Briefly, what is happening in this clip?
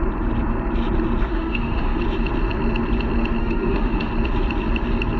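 Wind rushing over the microphone of a camera mounted on a moving bicycle, over the steady hum of tyres on asphalt.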